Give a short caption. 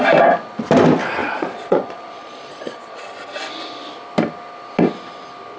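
A wooden board and its weight blocks being handled and lifted off a bench rig.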